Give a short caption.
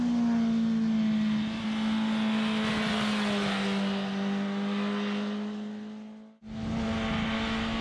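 BMW S1000RR's inline-four engine revving hard, its pitch repeatedly climbing under acceleration and dropping as the throttle closes and gears change.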